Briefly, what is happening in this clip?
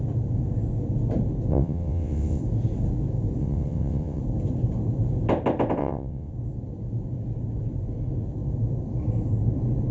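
Billiard balls on a boccette table: a few light clicks as balls are set down on the cloth.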